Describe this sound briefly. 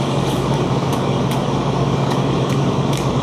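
Steady low hum of air-conditioning or refrigeration machinery, with faint scattered mouth clicks from someone chewing food.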